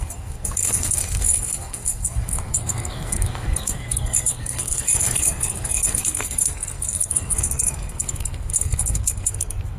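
A dog's metal chain collar and tag jingling in irregular bursts as a Doberman moves about and mouths a ball, dying away near the end when the dog stands still.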